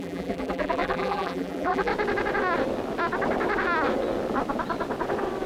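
Adélie penguins calling in a rookery: about four faint bouts of harsh, pulsing squawks, one after another.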